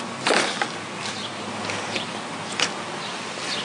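Handling noise from golf pushcart parts: one sharp knock about half a second in and a couple of fainter clicks, over a steady outdoor background hiss.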